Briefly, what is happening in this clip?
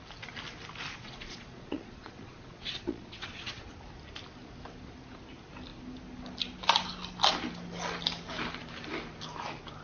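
Close-miked eating.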